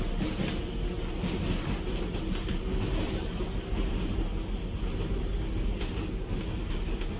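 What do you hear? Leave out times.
New York City subway train running on the track: a loud, steady rumble and rattle of wheels on rail, with a faint steady tone under it.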